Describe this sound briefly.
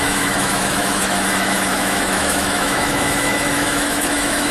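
iLife X785 robot vacuum running: a steady whir of its suction fan and brushes, with a faint low hum, as it drives along the skirting.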